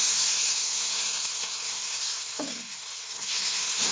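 Water poured into a pot of hot oil and fried spices, sizzling and hissing hard as it hits, the hiss easing a little and then picking up again as the liquid heats.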